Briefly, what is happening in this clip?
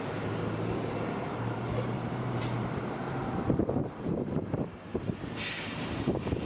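Jet engine noise from a four-engined Boeing 747 climbing away after takeoff: a steady, low, rough rumble.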